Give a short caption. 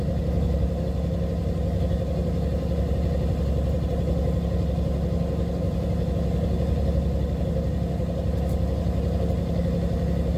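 Fishing boat's engine running steadily: an even low drone with a few faint steady whines above it.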